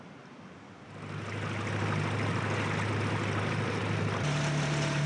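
An inflatable boat's outboard motor runs at a steady hum, mixed with the rush of water and wind. It comes up about half a second in, and its pitch steps higher about four seconds in.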